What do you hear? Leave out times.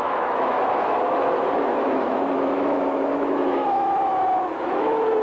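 Stadium crowd din.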